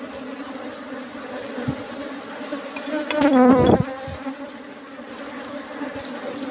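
Dwarf honeybees (Apis florea) humming steadily as a swarm around their comb while it is being cut: a disturbed, defensive colony. One louder buzz rises and falls in pitch about three and a half seconds in.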